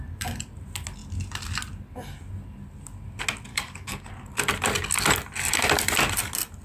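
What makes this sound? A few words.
toy train track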